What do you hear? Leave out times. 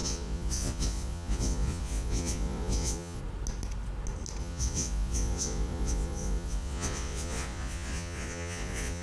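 Fingernails tapping and scratching on a small figurine held close to the microphone: runs of quick, sharp clicks with softer scratching in between.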